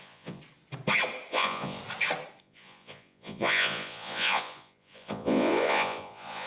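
Stanley metal bench plane cutting wood on a shooting board: about six rasping strokes as the blade takes shavings, with short pauses between them.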